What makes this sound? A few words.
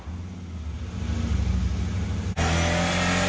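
ATV engine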